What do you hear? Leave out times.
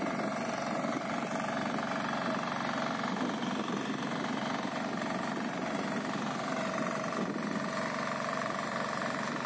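Kirloskar power weeder's 8 hp diesel engine running steadily under load while its rotary tines churn through soil.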